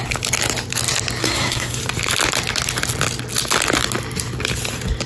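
Plastic wrapper of a baseball card pack crinkling and crackling as it is pulled open and the stack of cards is slid out. The loudest crackles come about two and three seconds in.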